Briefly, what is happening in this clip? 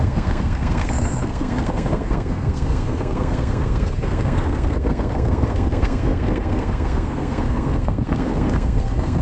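Wind buffeting the microphone over the rattle and knocking of a mountain bike rolling fast over a rough dirt trail strewn with dry leaves, its tyres crunching and rumbling steadily. A few short high squeaks cut through.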